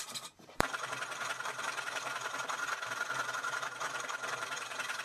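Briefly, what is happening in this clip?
Hand file rasping over the metal head of an old hammer held in a vise, in steady back-and-forth strokes that stop briefly a few times.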